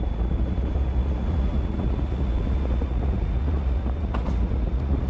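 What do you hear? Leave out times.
Car driving on a gravel road at about 60 km/h: a steady rush of wind on the microphone and tyre-on-gravel road noise.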